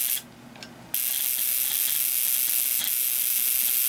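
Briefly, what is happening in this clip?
Relay-buzzer ignition coil driver firing a rapid train of high-voltage sparks across a brass spark gap: a harsh, steady buzz of relay chatter and spark crackle.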